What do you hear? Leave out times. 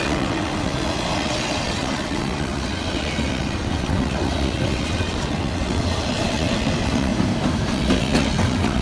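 A fast-moving double-stack intermodal freight train passing close by: steady rolling noise of steel wheels on the rails under loaded container well cars, with faint high-pitched squeals coming and going.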